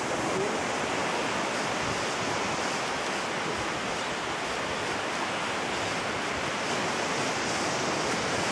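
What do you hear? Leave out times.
Small ocean waves breaking and washing up a sandy beach.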